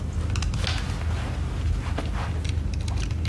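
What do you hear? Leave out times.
A steady low room hum, with scattered small clicks and rustles of movement.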